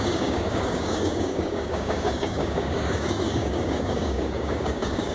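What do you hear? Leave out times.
Freight train cars rolling past close by, their steel wheels making a steady loud rumble on the rails with repeated clacks as the wheels pass over the rail joints.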